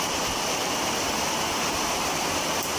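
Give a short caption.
Rice batter sizzling in a hot pan on a wood-fired stove as a soru chakli crepe cooks.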